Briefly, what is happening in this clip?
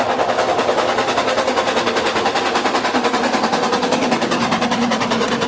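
Quarry Hunslet 0-4-0T narrow-gauge steam locomotive working a train, its exhaust beats quickening and growing louder as it approaches and passes close by, with wheels clattering over the rails.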